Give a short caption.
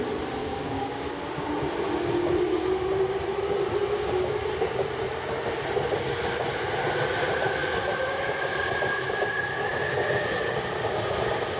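JR Yamanote Line electric commuter train moving off along curved track, with steady wheel-on-rail noise.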